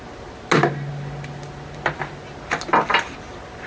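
Handling knocks from a CRUXGG 9-quart air fryer's housing as hands move and turn it on the counter: one sharp knock about half a second in, then a few lighter taps near the end. A short low steady hum follows the first knock.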